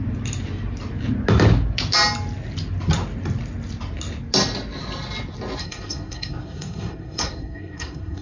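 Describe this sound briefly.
Metal dishes knocking together.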